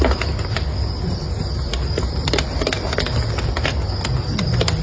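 Crickets chirring steadily at a high pitch, with scattered light clicks and knocks over a low rumble.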